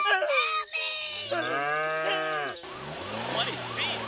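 Short high-pitched cries from a voice, then one long bleat from a farm animal, with a wailing siren starting near the end.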